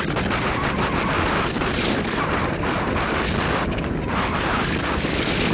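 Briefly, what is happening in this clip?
Steady rolling rumble of a wheeled dog-drawn rig on a dirt trail, with many small rattles and clicks from the ride and wind buffeting the microphone.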